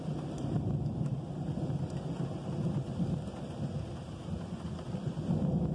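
Thunder rolling: a long, low rumble that swells up suddenly at the start and keeps rumbling unevenly without stopping.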